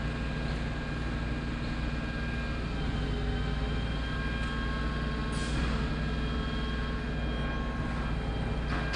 amsterdam, runstraat
morning atmosphere at a small shopping street in the city center
city scapes international - social ambiences and topographic field recordings